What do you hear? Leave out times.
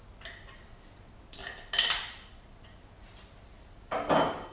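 Metal spark plug spanner clinking against the small Honda QA50 engine while the spark plug is refitted: a few separate sharp metallic clinks.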